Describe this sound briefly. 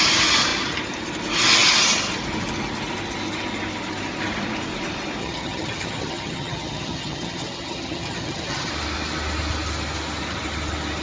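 Agie Gold 3 CNC wire EDM machine running.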